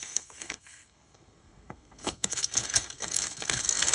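Crinkling and rustling of packaging being handled, with a few light clicks at first and a short quiet gap about a second in. The crinkling picks up again and thickens near the end.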